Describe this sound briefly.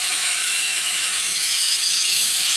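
Angle grinder with an abrasive cut-off disc cutting through a rusty steel plate: a loud harsh hiss of the disc on metal over a motor whine that wavers in pitch as the wheel bites.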